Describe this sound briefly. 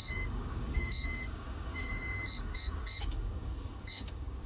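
KBS bread maker's touch-panel buttons beeping as they are pressed to set the baking time: about a dozen short, high-pitched beeps at irregular intervals, a few held longer.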